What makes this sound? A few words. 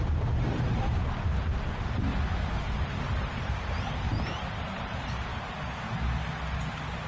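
wind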